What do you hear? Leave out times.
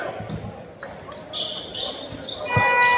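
Indoor basketball game: sneakers squeaking on the hardwood court and a basketball bouncing with a few dull thuds, echoing in a large gym.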